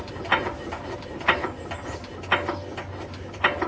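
1908 Sta-Rite 4.5 horsepower stationary gas engine running very slowly, with a sharp exhaust bark about once a second, each followed by a lighter click.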